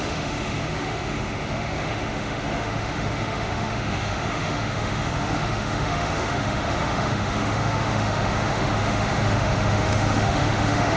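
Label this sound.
truck engine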